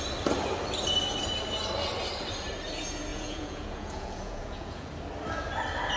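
Tennis ball struck once by a racket about half a second in, a single sharp crack, over a steady low rumble. A few short high squeaks come later.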